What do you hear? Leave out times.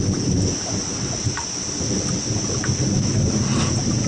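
A steady chorus of crickets trilling in the dark.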